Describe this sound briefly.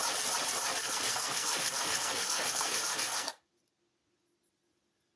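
Cut neck of a plastic PET bottle rubbed fast back and forth on a sheet of 120-grit sandpaper, a dense steady rasping as the cut edge is sanded flat.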